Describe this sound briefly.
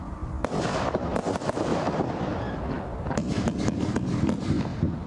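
A 25-shot firework cake firing in volleys of loud bursting reports.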